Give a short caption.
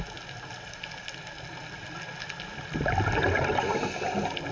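Underwater sound.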